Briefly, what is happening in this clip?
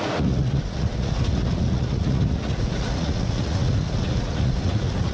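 Gleaner M2 combine running in the field while harvesting soybeans: a steady machinery drone and rush with a constant hum.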